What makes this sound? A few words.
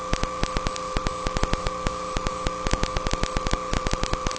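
static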